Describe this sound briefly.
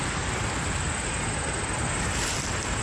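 Steady outdoor background noise by a pond: a low rumble and hiss.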